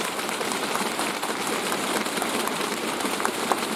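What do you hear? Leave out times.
Arena crowd clapping steadily, a dense even patter of many hands.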